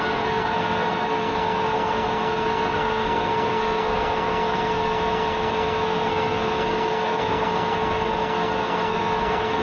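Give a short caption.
Steady drone of running machinery with a constant high whine, an engine or motor held at one speed.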